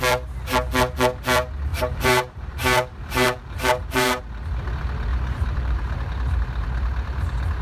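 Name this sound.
air horn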